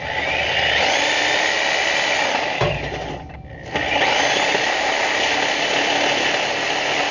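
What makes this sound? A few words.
reciprocating saw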